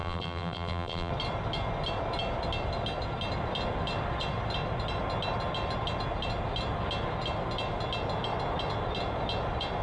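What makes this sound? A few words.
locomotive engine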